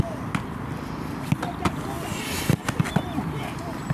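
A series of sharp thuds of footballs being struck and caught during goalkeeper drills, about seven at uneven intervals, the loudest a little before the end, with faint distant voices between them.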